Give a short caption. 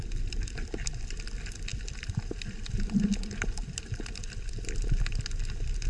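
Muffled underwater sound picked up by a submerged camera: a steady low rumble of water with scattered clicks and crackles, and a few brief low gurgles.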